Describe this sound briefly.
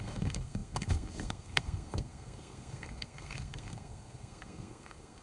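Close handling noise: rustling and soft crackling of cat fur and cloth rubbing against the microphone as a hand pets the cat.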